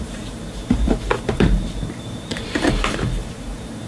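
Hands handling a small cardboard trading-card box as it is taken off a stack and opened: short clicks and taps in two clusters, one about a second in and one around three seconds in.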